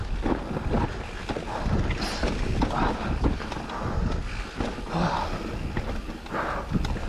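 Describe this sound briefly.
Specialized Turbo Levo electric mountain bike riding fast down a rough trail: wind buffeting the camera microphone over the rumble of tyres on dirt, with frequent knocks and rattles from the bike as it hits bumps.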